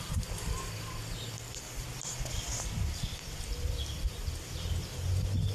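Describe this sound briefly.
Outdoor ambience.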